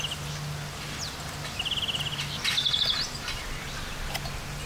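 A bird giving short, rapid trills, four times, each a quick run of repeated high notes, over a steady low hum in the background.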